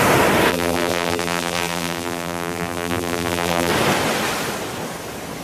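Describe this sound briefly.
Surf breaking on a beach.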